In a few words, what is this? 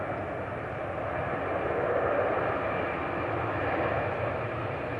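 aircraft engine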